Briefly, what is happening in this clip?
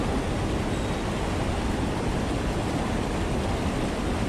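Mountain stream rushing over rocks and rapids.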